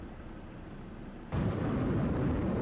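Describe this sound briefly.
Vehicle driving on a gravel road, with heavy wind rumbling on the microphone.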